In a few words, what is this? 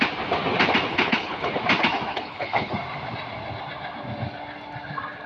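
train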